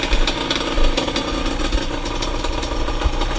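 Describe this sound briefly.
ATV engine running low with a few knocks and clunks.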